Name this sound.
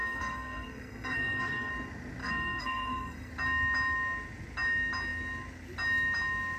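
level crossing bell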